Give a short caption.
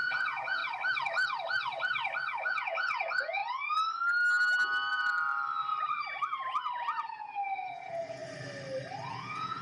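Police car sirens, several at once.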